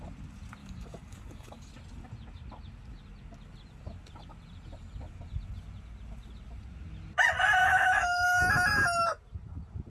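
A rooster crowing once, a loud crow of about two seconds held in stepped tones, about seven seconds in. Before it, hens cluck softly.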